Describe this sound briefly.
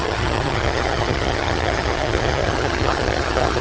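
River water flowing over a shallow, rippled stretch: a steady rushing.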